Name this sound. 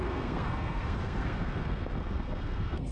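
motorcycle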